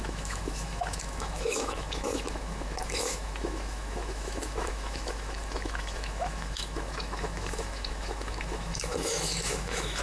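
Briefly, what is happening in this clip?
Close-miked biting and chewing of a soft stuffed intestine sausage dipped in chili sauce, in scattered clusters of bites over a steady low hum.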